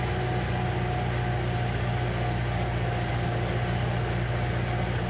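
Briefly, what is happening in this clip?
Vintage tractor's engine running steadily while driving along, heard from the driver's seat, its low even tone holding the same pitch throughout.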